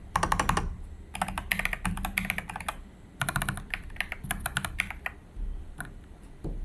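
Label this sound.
mechanical keyboard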